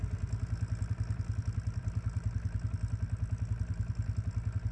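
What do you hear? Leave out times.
John Deere tractor engine running steadily.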